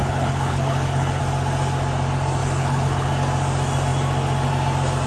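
Train standing at the platform with its engine running, a steady deep hum under general station noise.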